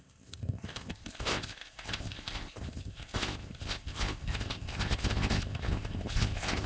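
Mountain bike rattling and clattering over a rough dirt trail, irregular knocks over a low rumble of tyres on the ground, a little quieter about half a second in.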